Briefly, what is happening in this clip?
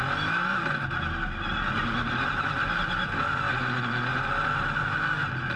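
Rally car engine heard from inside the cockpit at stage pace, revving up and dropping back again and again as the driver changes gear, over steady road and cabin noise.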